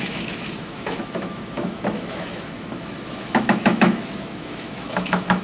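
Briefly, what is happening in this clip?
Mice running in a metal wire exercise wheel, the wheel rattling and clicking.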